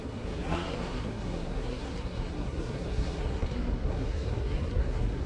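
Steady wind buffeting the microphone, with the wash of choppy sea below.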